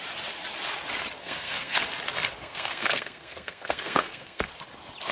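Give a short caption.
Leafy undergrowth rustling, with many sharp snaps as stems are broken off and wild greens are picked by hand. Behind it runs a steady high-pitched insect buzz.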